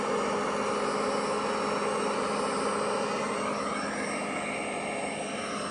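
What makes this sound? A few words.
RC truck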